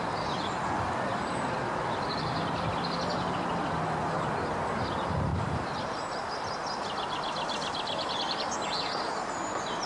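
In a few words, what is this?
train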